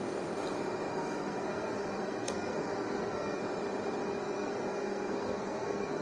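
Steady mechanical room hum with a few faint even tones, typical of air conditioning. A single short, sharp click about two seconds in.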